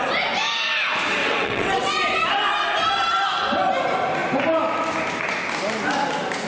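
People shouting in a large, echoing sports hall, with a few thuds from strikes and a fighter falling to the mat.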